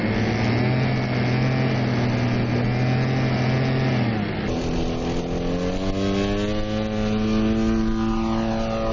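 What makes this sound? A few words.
model aircraft engine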